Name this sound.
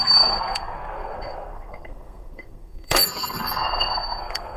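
pistol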